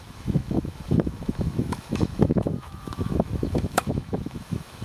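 Wind buffeting the microphone in gusts, with one sharp crack of a tennis ball struck by a racket about four seconds in.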